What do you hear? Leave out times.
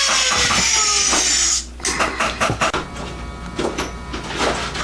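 A jeweller's rotary engraving handpiece with a diamond flywheel cutter runs at a steady high whine, with light ticking as the wheel cuts diamond-cut facets into a pure gold bangle.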